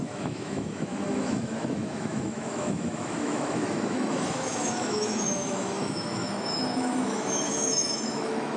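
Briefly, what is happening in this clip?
Street traffic and city buses running and pulling away under an elevated rail line, with the rumble of a passing train.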